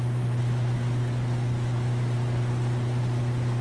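A small open boat's outboard motor runs at a steady cruising speed, giving a constant low hum with a rushing hiss over it.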